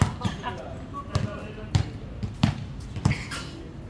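A basketball being dribbled on a hard court: about six dull thuds in four seconds, at uneven spacing.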